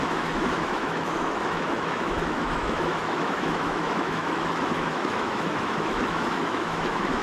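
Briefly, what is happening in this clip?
Small, shallow stream running over stones through a riffle: a steady rush of water.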